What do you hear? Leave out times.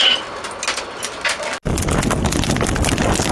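Glowing charcoal poured from a chimney starter into a grill, the coals clattering and crackling.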